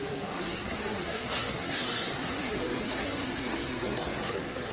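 Container freight train's wagons rolling past close by: a steady, loud rumble and rattle of steel wheels on the rails.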